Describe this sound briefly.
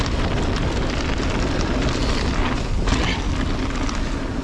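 Mountain bike rolling downhill on a loose gravel track: tyres crunching and crackling over stones, the bike rattling, and wind buffeting the camera microphone.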